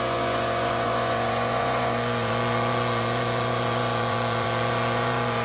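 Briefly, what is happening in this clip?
Bench grinder running at steady speed, its motor humming on a constant tone, with the hiss of a metal Bowie knife guard being ground against the wheel.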